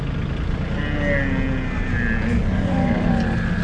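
A tractor engine runs steadily. Over it, from about a second in, a camel gives one long, low, drawn-out call that fades out near the end.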